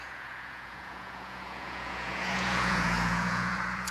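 A car driving past: engine hum and tyre noise swell as it approaches, are loudest about three seconds in, then fade as it goes by.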